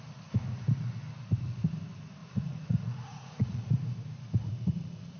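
Heartbeat: a steady lub-dub of paired low thumps, about one beat a second.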